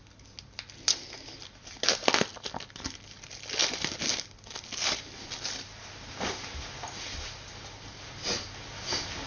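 Plastic shrink-wrap on a pack of game cards being torn open and peeled off, in a string of short crinkling, rustling bursts starting about a second in.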